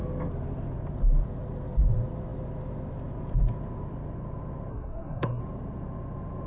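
Car road noise heard from inside the moving car: a steady low engine and tyre rumble with a faint steady whine. Three short, heavy low thumps come in the first half, and a sharp click a little past the middle.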